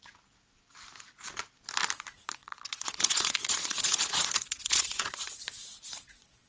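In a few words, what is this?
plastic bag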